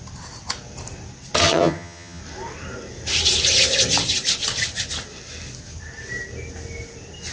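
Hands working on hair: a sharp knock about one and a half seconds in, then a couple of seconds of brisk rubbing strokes against the hair.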